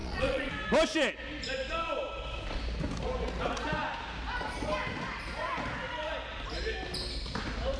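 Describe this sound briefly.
Basketball bouncing on a hardwood gym floor among the voices of players and spectators, all echoing in a large hall.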